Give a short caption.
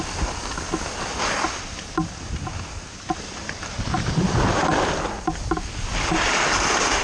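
Skis sliding and scraping over groomed snow, the hiss swelling several times with the turns, with wind buffeting the microphone and scattered sharp clicks and knocks.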